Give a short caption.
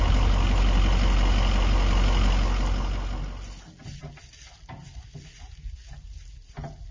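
Ford Power Stroke diesel pickup running at a slow crawl, a steady low rumble with the crackle of its tyres rolling over dry leaves.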